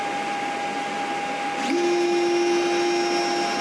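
Creality CR-X 3D printer running, with a steady high hum throughout. About halfway through, its stepper motors start a travel move, a steady pitched buzz as the print head moves back toward the prime tower after the filament swap.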